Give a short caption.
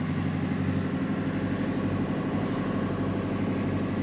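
Yanmar inboard marine diesel engine running steadily at raised revs, about 1500 rpm.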